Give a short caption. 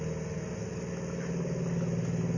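Gram-flour-coated peanuts frying in hot oil in a kadhai, a steady sizzle, over a steady low mechanical hum.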